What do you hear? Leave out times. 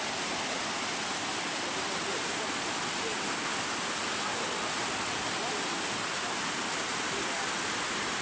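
Waterfall cascading over rocks close by: a loud, steady rush of water with no break.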